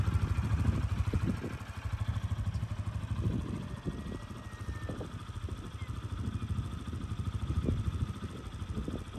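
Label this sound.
motorcycle engine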